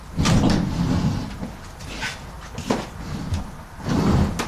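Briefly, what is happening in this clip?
Boots stepping and scuffing on a tile floor.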